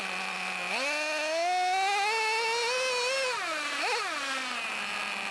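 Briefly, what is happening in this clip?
Traxxas T-Maxx 2.5R's small nitro two-stroke engine heard close-up from on board the truck.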